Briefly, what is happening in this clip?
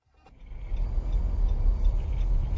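Road noise heard from inside a moving car: a steady low rumble with a faint regular ticking.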